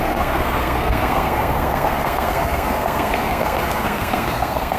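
A steady rushing, rumbling background noise with no clear rhythm.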